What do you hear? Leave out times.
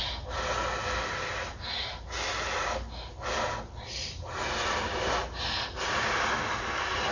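A person blowing steadily through the mouth across wet, thinned acrylic paint on a canvas to spread it into waves.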